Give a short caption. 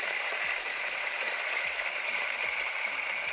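Electric burr coffee grinder grinding coffee beans at a coarse setting.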